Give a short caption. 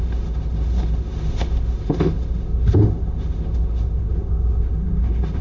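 Trading cards being flicked through in gloved hands: faint soft scrapes and small clicks over a low steady hum.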